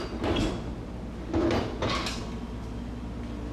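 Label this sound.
refrigerator door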